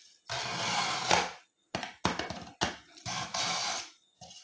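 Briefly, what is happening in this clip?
Steel kitchen knife blade drawn repeatedly through the medium slot of a BAUM ZINDECH ZRT-400 manual pull-through sharpener.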